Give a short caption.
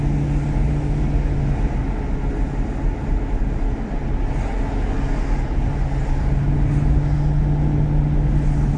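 BMW E39 535i's V8 engine and road noise while driving, a steady low drone at an even pitch, with a few faint knocks.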